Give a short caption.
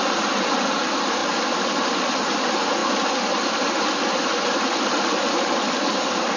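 Mountain stream water rushing steadily over rocks in a small cascade, heard close up as an even, loud hiss.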